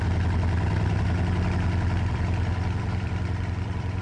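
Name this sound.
car engine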